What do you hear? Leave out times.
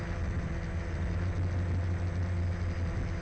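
DJI Phantom quadcopter's four motors and propellers buzzing, heard from the camera on board, over a steady rush of air.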